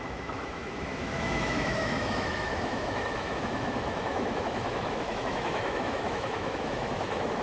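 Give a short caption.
A JR Freight container train hauled by an EF510 electric locomotive passing close by on the track.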